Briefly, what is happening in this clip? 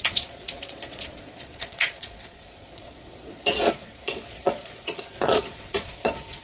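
Dried red chillies sizzling as they hit hot oil and panch phoron in a metal kadai.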